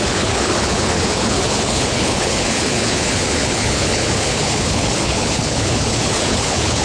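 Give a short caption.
Waterfall and cascading stream water rushing steadily, with no change in level.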